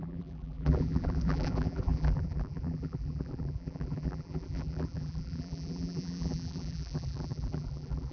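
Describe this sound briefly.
Motor boat running fast across open water.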